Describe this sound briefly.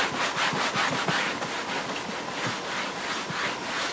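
A cloth rubbed by hand in quick back-and-forth strokes over a plastic Tenite TV screen cover, buffing off a polish to clear its cloudy oxidised surface: a faint, rhythmic rubbing.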